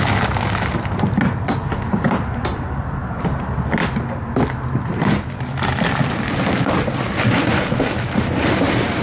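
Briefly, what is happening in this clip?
Scissors cutting through clear plastic wrap, the plastic crinkling and rustling.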